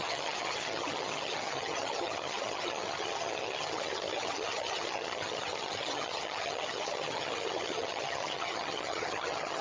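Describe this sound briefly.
Small, shallow stream running over stones: steady rushing and trickling of water.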